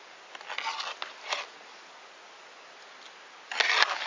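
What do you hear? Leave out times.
Kitchen knife chopping peeled dragon fruit on a plastic tray.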